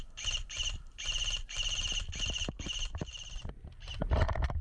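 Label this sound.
airsoft gun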